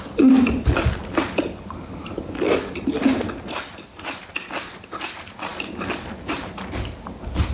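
A person chewing food close to the microphone: wet mouth clicks and crunches throughout, with a few short low hums of enjoyment.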